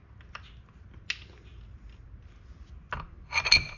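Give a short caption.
Steel-on-steel clinks and clanks as a hex-shank chisel bit is fitted into an electric demolition jackhammer's chuck and its retaining pin is pulled and turned to lock the bit.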